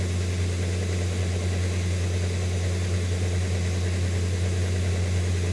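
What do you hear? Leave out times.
Steady low hum, like a motor or electrical appliance running, unchanging throughout.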